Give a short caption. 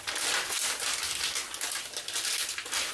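Thin plastic food bag crinkling and rustling in irregular bursts as hands work pickled cucumbers out of it.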